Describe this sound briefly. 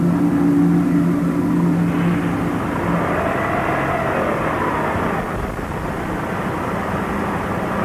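A vehicle's engine running.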